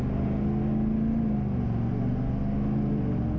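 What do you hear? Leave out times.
Diesel pickup truck engine at full throttle on a quarter-mile drag pass, its pitch climbing and dropping back at each gearshift. After a sudden break.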